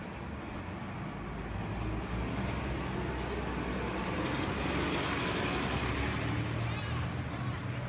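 City bus pulling away from the curb and driving past close by, its engine and road noise getting louder as it accelerates, with a faint rising whine in the middle, then easing off near the end as it moves away.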